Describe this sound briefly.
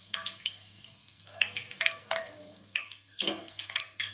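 Cauliflower florets deep-frying in hot oil in a stainless steel pan, a low sizzle, while a wire skimmer scrapes and clinks against the pan with many short taps as the fried pieces are scooped out.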